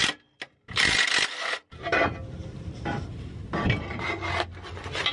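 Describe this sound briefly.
Hand ratchet wrench clicking in quick runs as bolts under the car are worked loose, in bursts separated by short pauses.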